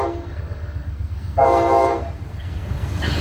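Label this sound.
train horn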